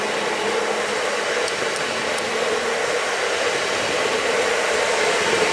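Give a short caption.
Electric multiple unit 48WEb-023 approaching and passing at speed.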